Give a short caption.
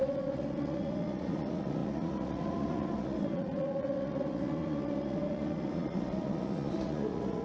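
MAN NG 273 articulated bus's LPG engine pulling away under load, heard from inside the bus.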